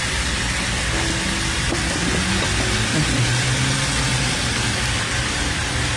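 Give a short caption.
Seasoned chicken thighs frying in a skillet with a steady sizzle.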